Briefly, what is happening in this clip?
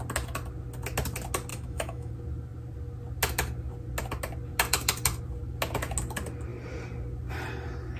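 Computer keyboard typing: irregular runs of quick key clicks, some in fast clusters, over a faint steady electrical hum.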